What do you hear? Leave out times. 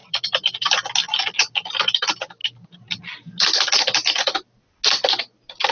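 Computer keyboard typing in quick runs of keystrokes, with a couple of short pauses.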